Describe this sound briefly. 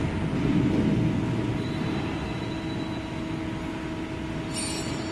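Horizontal metal band saw running with a steady motor hum while its head swings round to a new cutting angle, with several sudden loud bursts of mechanical noise over the hum.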